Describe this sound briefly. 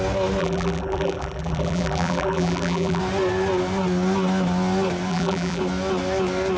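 Jeep Wrangler YJ engine held at high revs while the tyres spin in deep mud, the Jeep bogged down.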